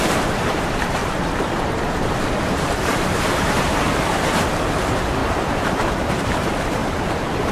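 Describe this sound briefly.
Steady rushing noise like surf washing in, swelling louder now and then.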